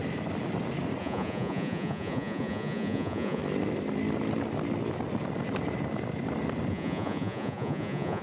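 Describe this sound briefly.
Honda CBR250R single-cylinder engine running under way, heard under heavy wind rush on the microphone.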